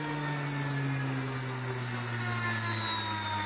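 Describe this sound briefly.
Washing machine's brushed universal motor running on mains with nothing coupled to its pulley: a loud, steady electric whine over a hissing rush from the brushes and commutator. The whine's pitch sinks slowly and steadily as it runs.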